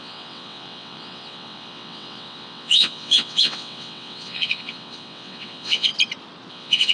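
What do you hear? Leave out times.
Adult bald eagle calling.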